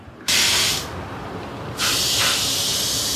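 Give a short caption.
Two bursts of hissing spray.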